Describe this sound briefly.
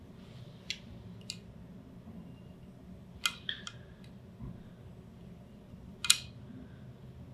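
A nervoscope being run along the upper spine on bare skin: scattered sharp clicks and small handling sounds from the instrument, about a dozen spread irregularly.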